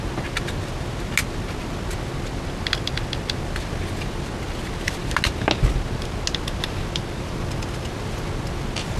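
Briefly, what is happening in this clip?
Small sharp clicks and taps of a screwdriver and a 2.5-inch SSD with its mounting screws being handled and fitted into a laptop's drive bay.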